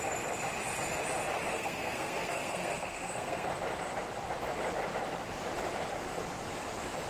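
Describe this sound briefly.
JR East E235 series electric train running past, its Mitsubishi full-SiC VVVF inverter giving a high whine over the wheel and rail noise.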